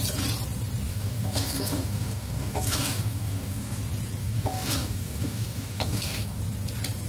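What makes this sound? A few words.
spatula stirring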